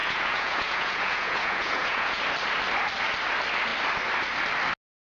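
Audience applauding steadily, a dense even clapping that cuts off abruptly about five seconds in.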